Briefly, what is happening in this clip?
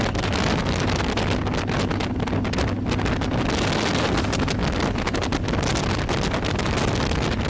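Wind buffeting the microphone on a moving motorcycle, over the steady note of the motorcycle's engine running at cruising speed.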